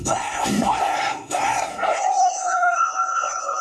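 Loud cries: several short wavering calls, then one long held call of about two seconds that sinks slightly in pitch and stops just before the end.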